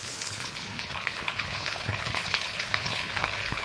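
Shredded cabbage and sliced onion frying in hot oil in a kadhai: a steady sizzle dotted with fine crackling pops.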